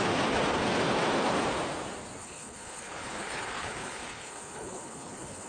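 A gust of wind rushing through garden foliage: a rising and falling whoosh that peaks about a second in, followed by a weaker second gust.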